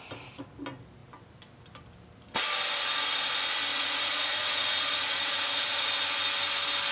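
A few light clicks and knocks as the ITPRA-ICA1 pancake power feed drill is set and clamped on the metal plate. About two seconds in, its air motor starts suddenly and runs steadily with a loud hiss and a high whine as it feeds a number 10 drill into the metal, at a feed rate set by the Kinechek valve.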